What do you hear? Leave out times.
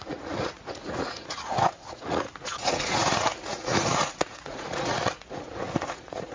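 Frozen shaved ice being bitten and chewed: a dense, irregular run of crisp crunches and crackles, one bite after another.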